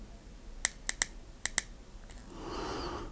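Small plastic control buttons on an Aspire Rhea X vape mod clicking under a thumb, about seven irregular presses as the profile settings are stepped through.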